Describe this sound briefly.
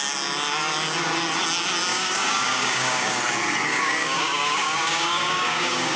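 Racing go-kart engines: two karts running close together on track, their engine notes overlapping and repeatedly rising and falling in pitch as they accelerate and ease off.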